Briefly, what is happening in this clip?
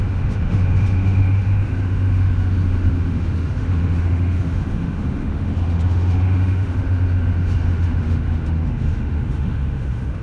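Kawasaki Z900's inline-four engine running while riding, heard from the rider's seat.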